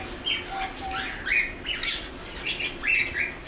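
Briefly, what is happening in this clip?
Many small aviary birds chirping and tweeting, a busy, faint scatter of short high calls overlapping one another.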